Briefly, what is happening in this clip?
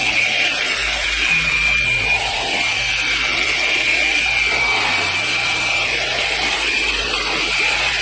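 Electric car paint polisher running steadily under load with a thin, steady whine, buffing a car hood with correcting cream on the pad.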